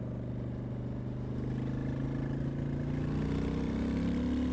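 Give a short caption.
2008 Honda Shadow 750 Aero's V-twin engine running under way as the motorcycle is ridden.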